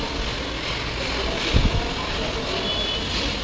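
Steady low background rumble, with a brief dull thump about halfway through.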